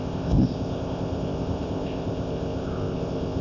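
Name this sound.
electrical hum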